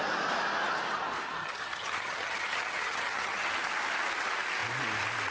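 Audience applauding steadily in response to a joke.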